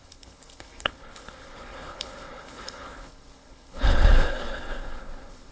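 A person's long sigh, breathed out into a close microphone about three and a half seconds in, after a few faint clicks.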